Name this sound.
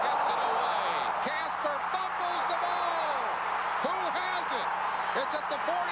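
crowd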